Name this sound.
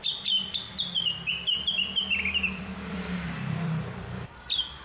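bulbul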